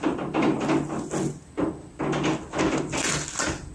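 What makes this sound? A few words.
knocking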